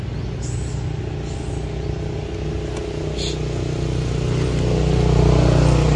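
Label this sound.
vehicle engine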